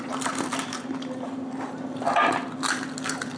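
Panipuri being eaten by hand: crisp puri shells cracked open and handled, with chewing and wet mouth noises and a scatter of short sharp clicks. A steady low hum runs underneath.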